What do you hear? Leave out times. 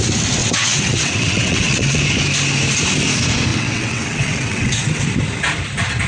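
A motor vehicle's engine running in the street just outside, a steady low rumble.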